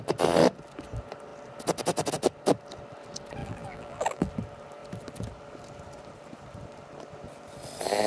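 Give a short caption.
Cordless drill driving screws through a roof mount's flashing plate into a shingle roof.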